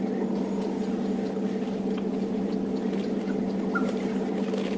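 Game-drive vehicle's engine idling with a steady, even hum.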